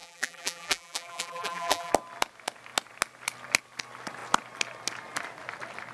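Single pair of hands clapping close to the microphone, steadily at about four claps a second, over fainter applause and cheering voices from a crowd.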